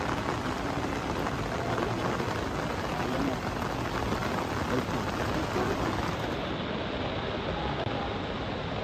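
Heavy rain pouring steadily on open stone paving, a dense, even hiss. About six and a half seconds in it turns duller, losing its highest hiss.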